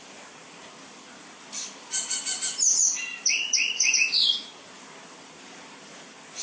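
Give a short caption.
Male black-and-white seedeater singing.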